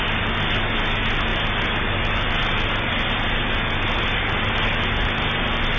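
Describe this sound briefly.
Loud, steady static-like hiss over a low buzzing hum, the audio of a mock emergency alert broadcast.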